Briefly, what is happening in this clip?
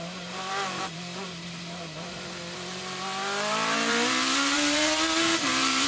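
Lotus 87B's 3-litre Cosworth V8 heard onboard.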